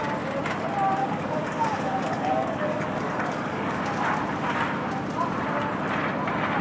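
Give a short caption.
Railway station platform ambience.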